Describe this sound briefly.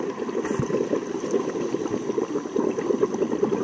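Scuba diver breathing through a regulator underwater.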